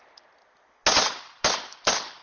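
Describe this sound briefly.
Pistol fire.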